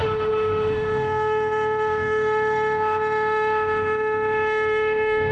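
Logo intro sound: a single long, steady horn-like note, held unchanged for over five seconds, over a low rumble that stops shortly before the end.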